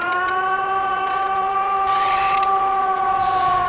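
Cow moose call: one long, steady wail held at a single pitch for about four seconds, starting to drop in pitch right at the end.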